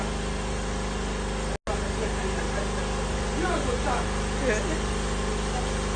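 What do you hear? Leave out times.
Steady hum of an idling car engine, with faint voices underneath.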